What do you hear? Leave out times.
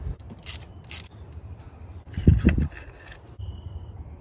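A ratchet on a spark plug socket works spark plugs loose from a car engine.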